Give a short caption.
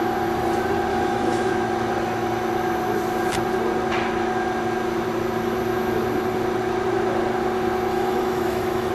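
Electric motor driving a Waukesha SP stainless-steel positive displacement pump, running steadily while it recirculates water, with a constant hum made of several fixed tones.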